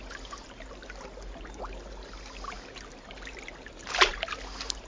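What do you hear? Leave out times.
A small stream running over shallow riffles.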